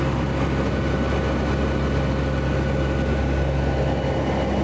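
Cabin drone of a Lockheed WP-3D Orion's four turboprop engines and propellers in cruise flight, heard from inside the aircraft: a steady low hum with a few constant higher tones over it.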